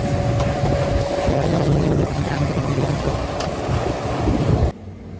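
Motorboat engine running under heavy wind buffeting the microphone. About four and a half seconds in, the sound drops abruptly to a much quieter level.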